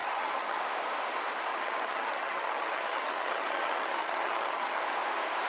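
A train running through the station: a steady rumbling rush of wheels on rails that grows slightly louder.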